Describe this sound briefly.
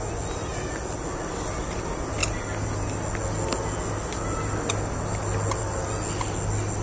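Insects chirring steadily in a continuous high-pitched drone, with a few light clicks.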